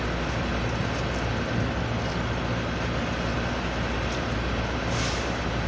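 Steady low mechanical hum with a broad even rush from running rooftop air-conditioning units, and a brief hiss about five seconds in.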